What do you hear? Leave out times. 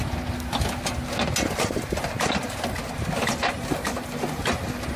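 Battery-powered mini dumper (power barrow) working.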